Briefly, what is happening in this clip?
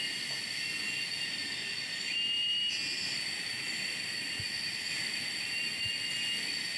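Forest insects calling: a steady high-pitched drone.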